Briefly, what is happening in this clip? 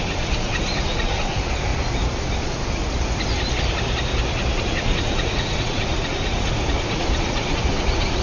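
Steady loud rushing noise with a low rumble. Bird calls come faintly through it.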